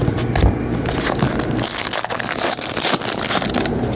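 A foil trading-card pack wrapper crinkling as it is torn open and handled, with a run of light clicks and rustles of cards, busiest from about a second in until shortly before the end.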